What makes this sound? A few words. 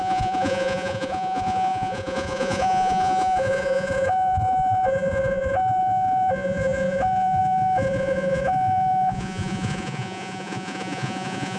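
crossing alarm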